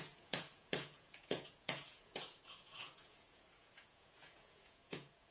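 Small hammer tapping glass beads to crush them, about two or three sharp taps a second. The tapping stops about two seconds in and starts again with two taps near the end.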